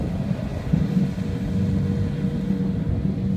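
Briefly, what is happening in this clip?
Compact rice combine harvester's engine and threshing machinery running steadily as it cuts rice.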